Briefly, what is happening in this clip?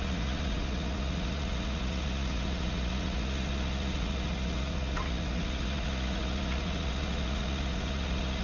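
Compact farm tractor's engine idling steadily.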